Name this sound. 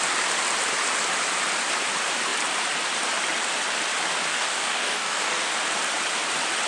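stream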